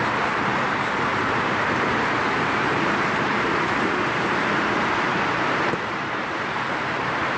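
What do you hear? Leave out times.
Loud, steady outdoor noise with no clear pitch, the kind of wash that traffic or wind leaves on a field recording.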